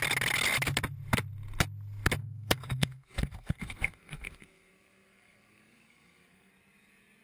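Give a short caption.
Camera knocked off a racing kart: the kart's two-stroke engine drones under a rapid run of sharp knocks and scrapes as the camera tumbles across the ground.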